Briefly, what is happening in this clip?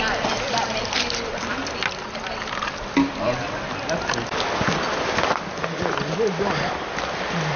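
A few sharp clicks of trekking-pole tips striking the trail, over a steady rush of river water and faint, indistinct voices.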